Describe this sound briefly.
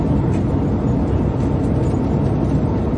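Airliner cabin noise in flight: an even, steady low rumble with a faint steady hum in it.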